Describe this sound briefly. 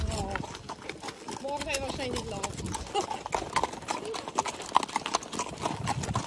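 Hooves of Haflinger horses clip-clopping on a paved road in a steady run of hoofbeats, heard from on horseback.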